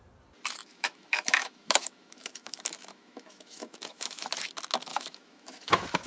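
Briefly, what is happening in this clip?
Packaged groceries being set onto a shelf: plastic food pouches crinkling and a tin can and cardboard boxes clinking and knocking, in a series of short rustles and clunks with brief pauses between.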